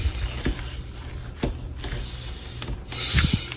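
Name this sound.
diamond painting drills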